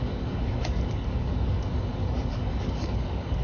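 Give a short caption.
Cardboard box and packaging being opened and handled by hand: scattered short clicks, taps and crinkles, over a low steady rumble.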